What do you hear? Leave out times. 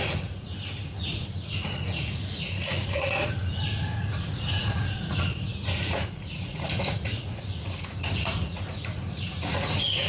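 A small clear plastic cup is knocked and slid about on a tiled floor by kittens nosing into it, making a steady run of small, irregular clicks, taps and light rattles.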